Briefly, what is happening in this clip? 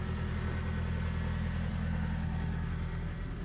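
Nissan FJ20ET turbocharged 2.0-litre four-cylinder engine of a DR30 Skyline running at a steady speed.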